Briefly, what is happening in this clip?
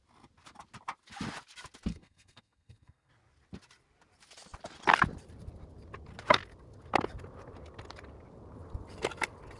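Footsteps and scattered light knocks and scrapes of a wooden baseboard being handled and laid against a miter saw on a concrete patio.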